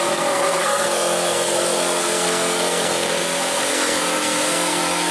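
Corded jigsaw running steadily at speed while cutting through a thin plywood panel.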